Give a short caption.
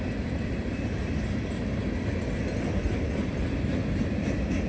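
Freight cars rolling steadily past on steel wheels: a continuous rumble with clickety-clack from the wheels passing over the rail joints.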